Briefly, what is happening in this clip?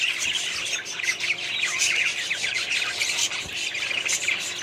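A flock of budgerigars chattering: dense, continuous chirping and squawking with no pause.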